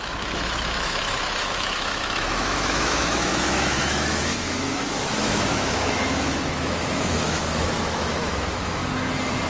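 Side-loader garbage truck's diesel engine running close by as the truck drives past and pulls away, its pitch rising in places.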